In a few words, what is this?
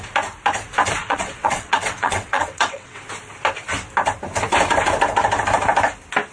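hand saw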